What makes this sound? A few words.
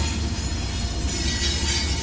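freight train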